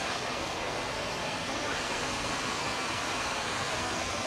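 Steady rushing noise in the cockpit of a Cessna Citation XLS business jet in flight: airflow over the airframe blended with the hum of its turbofan engines.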